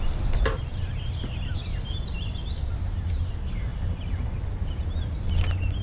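Small birds chirping and singing, many short rising and falling calls, over a low steady rumble, with a sharp click under a second in and a few handling clicks near the end.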